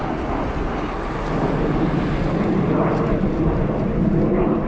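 Kawasaki T-4 twin-turbofan jet trainers flying overhead in formation: steady jet engine noise that swells slightly about one and a half seconds in.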